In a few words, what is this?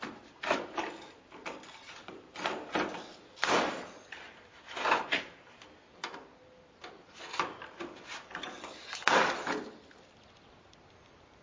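sheet metal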